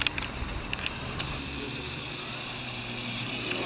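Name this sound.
turboprop aircraft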